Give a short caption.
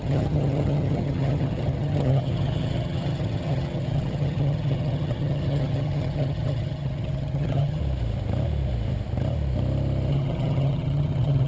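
A 1966 Triumph TR6R Trophy's 650cc vertical-twin engine running under way.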